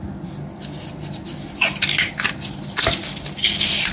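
Metal garlic press crushing garlic cloves: a few short clicks and squelches as the handles close and the pulp is forced through, starting about two seconds in.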